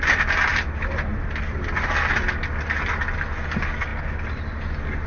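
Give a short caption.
Steady low hum of a car cabin.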